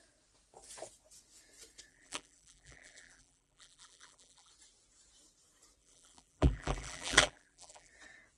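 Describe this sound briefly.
Paper crafting at a desk: faint rustling, scratching and rubbing of book pages and paper scraps as they are glued down.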